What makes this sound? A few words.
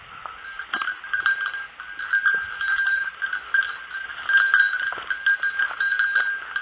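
dog bell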